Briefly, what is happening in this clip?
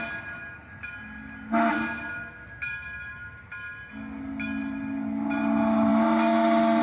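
Steam whistle of Frisco 2-10-0 locomotive No. 1630 blowing the grade-crossing signal: the tail of one blast, a long blast, a short one.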